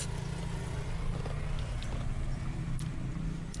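Steady low rumble of outdoor noise, with a few short mouth clicks and smacks as a waffle-cone ice cream is eaten, the loudest just after the start.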